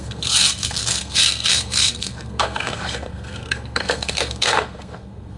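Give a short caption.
Plastic toy fruit and vegetable halves being pulled apart and pressed back together. Their hook-and-loop (Velcro) pads rip in several drawn-out tears.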